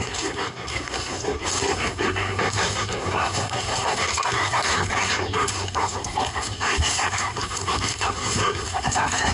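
German Shepherd panting in a quick, steady rhythm, louder from about one and a half seconds in, with a single sharp click about four and a half seconds in.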